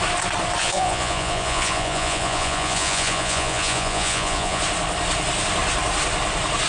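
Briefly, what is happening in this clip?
Steady machine hum with a constant tone.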